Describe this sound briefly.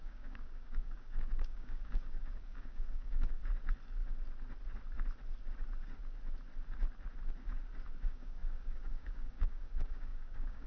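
Mountain bike ridden over a grassy dirt singletrack: a steady low wind rumble on the microphone, with many scattered clicks and rattles from the bike over bumps in the trail.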